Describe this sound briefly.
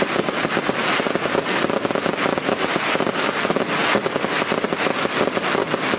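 Daylight fireworks: a dense, unbroken barrage of crackling and firecracker bangs from shells bursting overhead in red sparks.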